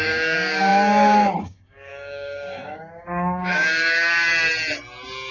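Cattle mooing: two long, loud moos, each followed by a softer, shorter call.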